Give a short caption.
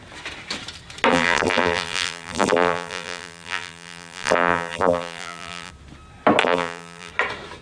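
Thin wooden stickers being laid and tapped into place across a stack of sawn lumber to sticker it for drying: a series of about nine sharp, irregularly spaced wooden clacks.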